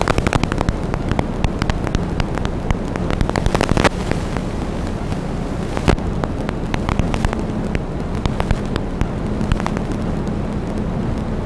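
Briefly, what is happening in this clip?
Crackling static on an analog FPV video link's audio channel.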